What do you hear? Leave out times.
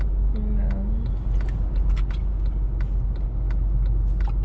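Steady low hum of a car's engine heard inside the cabin, with scattered light clicks and crackles from a plastic water bottle being handled.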